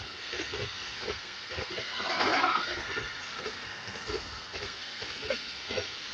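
Intermodal freight train of swap-body wagons rolling past close by: a steady rushing wheel-on-rail noise with a run of short irregular knocks, swelling louder briefly about two and a half seconds in.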